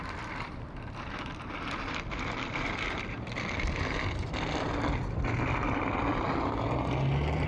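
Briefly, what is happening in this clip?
Surf washing on a rocky shore.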